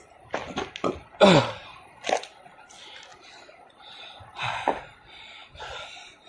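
A man's short, breathy effort sounds and exhalations as he gets down into push-up position, with a few scuffs and knocks of hands on dirt close to the phone. The loudest is a short sound falling in pitch about a second in.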